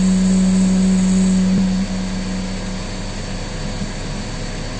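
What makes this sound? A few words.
voice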